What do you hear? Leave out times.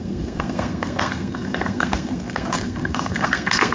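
The plastic wrapping of a Mini Brands capsule ball being torn open and crinkled by hand.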